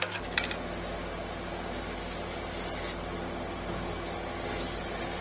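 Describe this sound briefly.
Metal spatulas on a rolled-ice-cream cold plate.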